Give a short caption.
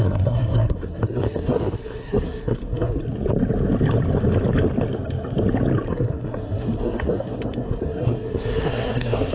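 A scuba diver's exhaled regulator bubbles, heard underwater.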